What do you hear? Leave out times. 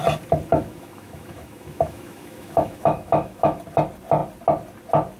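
Broad-bladed kitchen knife chopping through a zucchini onto a wooden cutting board. A few scattered chops come first.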